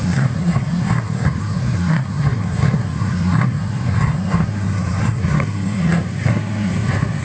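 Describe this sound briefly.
Heavy truck's diesel engine running, a deep steady rumble with a regular pulsing rhythm.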